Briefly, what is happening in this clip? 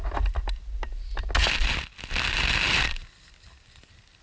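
Camera handled and set down on a gravel shore: rumbling knocks and clicks.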